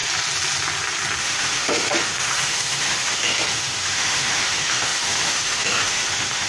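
Pechay (bok choy) sizzling steadily in a nonstick frying pan as it is stir-fried, with a spatula scraping and tossing the leaves a few times, around two, three and a half and six seconds in.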